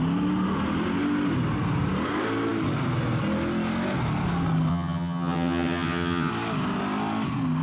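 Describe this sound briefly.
Rock bouncer buggy's engine revving hard on a steep dirt hill climb, its pitch rising and falling over and over as the throttle is worked.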